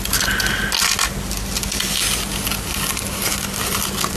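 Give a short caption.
Scissors snipping through printer paper in faint, irregular short cuts, with light paper rustle, as a small printed image is fussy-cut out by hand.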